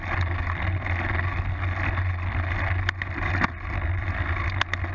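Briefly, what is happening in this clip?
Mountain bike riding a bumpy dirt trail, heard through a camera clamped to the seatpost: a steady loud rumble with frequent knocks and rattles.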